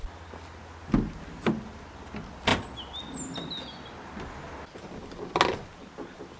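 A handful of sharp knocks and clicks, several seconds apart, over quiet open-air background, with a few short bird chirps in the middle. A low rumble cuts out just before the first knock.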